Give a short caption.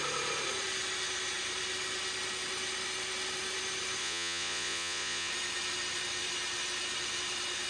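Magnetic drill running steadily under load, drilling out a snapped track-guide bolt flush in an excavator's track frame.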